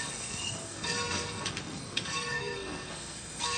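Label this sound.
locomotive bell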